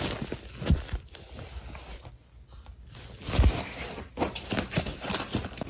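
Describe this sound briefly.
Handling noise from a zippered fabric oboe case cover: the zipper being opened, rustling fabric and a string of sharp clicks and knocks.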